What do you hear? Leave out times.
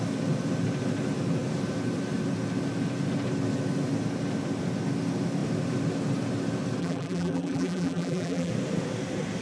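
Combine harvester running steadily while harvesting corn, heard from inside the cab.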